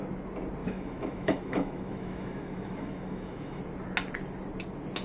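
Steel ladle clinking against a stainless steel pot while kadhi is stirred and ladled out: several short, sharp metal knocks spread over a few seconds, with a steady low hum underneath.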